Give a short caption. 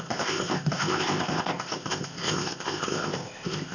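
Wooden pestle pounding and grinding a wet paste of raw mango, sugar and spices in a stone mortar.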